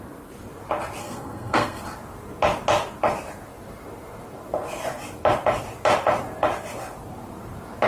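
Chalk writing on a small blackboard: short scratchy strokes and taps in scattered groups, with a quick run of several strokes in the middle.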